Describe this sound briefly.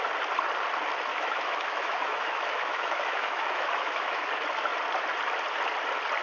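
Shallow rocky stream running over a small cascade between stones and logs: a steady, even rush of water.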